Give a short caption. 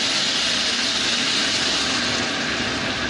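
Ground pork sizzling and simmering in a stainless saucepan.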